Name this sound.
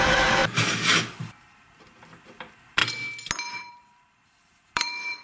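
meat grinder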